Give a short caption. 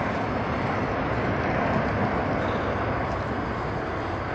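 Airbus A330-200 twin-engine jet airliner on its takeoff roll at takeoff thrust, a steady jet engine noise.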